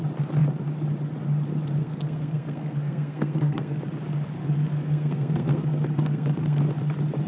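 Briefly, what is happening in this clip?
A small motor running at a steady, even pitch while riding along a bumpy dirt trail, with scattered ticks and rattles from the ride over the ground.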